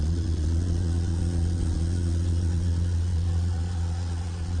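Motorized tricycle's motorcycle engine running steadily under way, a strong low hum, with wind and road noise rushing past the open sidecar.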